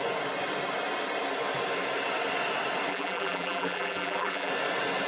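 Handheld hair dryer blowing steadily.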